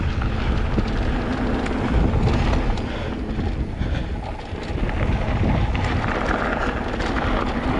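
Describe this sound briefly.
Wind buffeting the microphone over a steady low rumble.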